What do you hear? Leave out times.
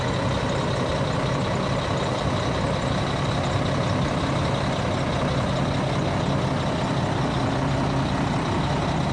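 Mack E7 12.0-litre inline-six turbo diesel in a Mack CX613 truck idling steadily.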